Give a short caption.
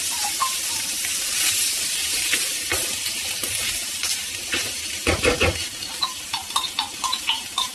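Diced ham and onion sizzling in a frying pan as thick cream sauce is spooned in from a jar and stirred.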